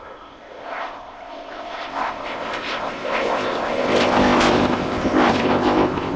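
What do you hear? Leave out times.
Lockheed Martin F-22 Raptor's twin Pratt & Whitney F119 turbofan engines as the jet passes overhead.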